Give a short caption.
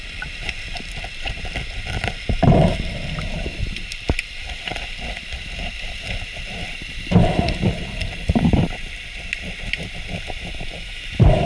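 Muffled underwater knocks and scrapes, heard through a camera housing, as a diver's knife pries a giant rock scallop off the rock.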